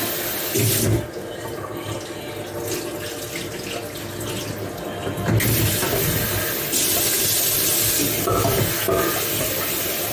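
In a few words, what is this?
water tap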